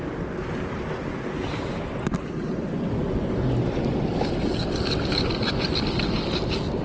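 Steady rush of flowing river water with wind buffeting the microphone. A sharp click comes about two seconds in, and a run of rapid fine ticking from about four and a half seconds to near the end.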